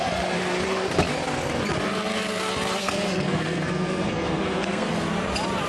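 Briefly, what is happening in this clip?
Rallycross Supercar engines racing on the circuit, revving up and down through the gears.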